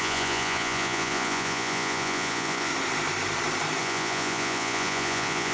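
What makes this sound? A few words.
backhoe loader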